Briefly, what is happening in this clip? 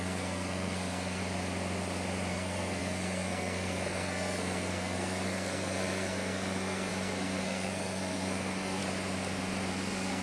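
Avtoros Shaman 8x8 amphibious vehicle's engine pulling through shallow sea water.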